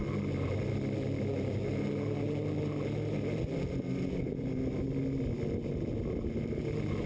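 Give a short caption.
Electric motors and propellers of a radio-controlled multicopter, heard from on board: a steady buzzing drone made of several pitched tones that drift up and down.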